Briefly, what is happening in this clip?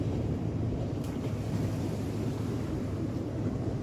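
Wind rumbling on the microphone, with small waves lapping against shoreline rocks: a steady low noise.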